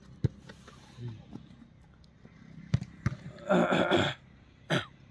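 Sharp thuds of a football being kicked, four in all, spread through the stretch, with a loud short burst of voice a little after the middle.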